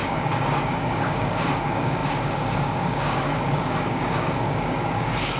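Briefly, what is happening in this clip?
Airbrush misting paint in short hissing passes.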